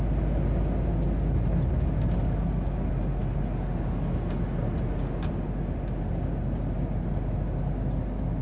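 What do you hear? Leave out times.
Truck on the move, heard from the cab: a steady low drone of engine and tyre noise, with a few faint ticks.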